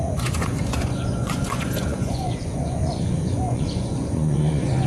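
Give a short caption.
Outdoor ambience.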